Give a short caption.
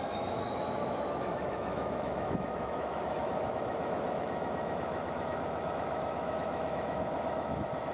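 A train running.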